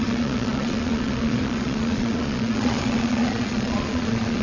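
A steady machine hum with one constant low tone, over a soft even hiss.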